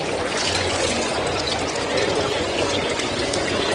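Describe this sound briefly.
Hot oil sizzling and crackling as Teochew meat puffs deep-fry in a wok, with scattered sharp crackles.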